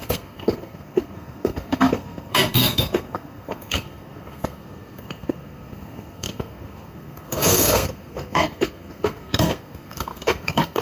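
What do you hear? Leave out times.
Close-up eating sounds: a metal fork scraping and clicking on a plate, with irregular bursts of chewing vegetables.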